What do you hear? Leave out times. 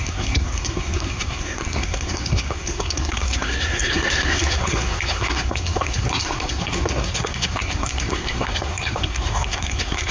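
A cat eating soft food from a plate close to the microphone: faint, irregular wet licking and chewing clicks, with a few sharper ticks.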